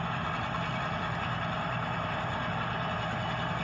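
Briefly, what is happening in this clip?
BEML BD80 crawler bulldozer's diesel engine running steadily under load as its blade pushes soil.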